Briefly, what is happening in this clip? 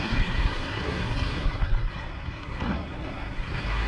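Diesel engines of a Volvo ECR235E excavator and a Volvo A30G articulated dump truck working during loading. The low engine noise runs throughout.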